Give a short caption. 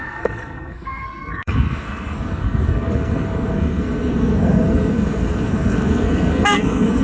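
Ice cream van driving past close by.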